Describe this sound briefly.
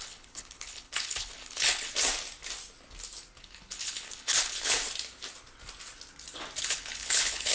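Red foil wrappers of 2019 Panini Prizm Football hobby packs being torn open and crumpled by hand.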